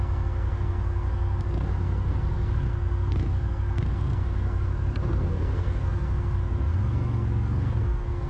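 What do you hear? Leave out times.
Quad bike (ATV) engine running under way, heard from on board as a steady low drone.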